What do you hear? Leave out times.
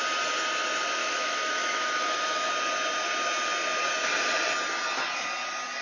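Handheld craft heat tool running, a steady rush of hot air with a thin whine, heat-setting wet acrylic paint.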